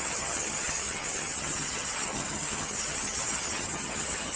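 Resanta IPR-40 inverter plasma cutter cutting through an aluminium profile: a steady loud hiss of the plasma arc and compressed air, which cuts off near the end as the cut finishes.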